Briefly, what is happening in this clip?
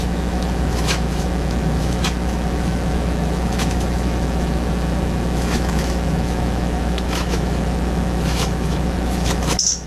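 Metal spoon scraping and clicking against a halved pie pumpkin and a stainless steel bowl as the seeds and pulp are scooped out.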